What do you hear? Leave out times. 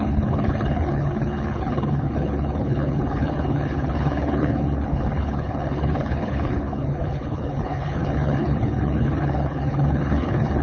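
Rescue helicopter hovering and manoeuvring close by, its rotor and turbine making a steady drone.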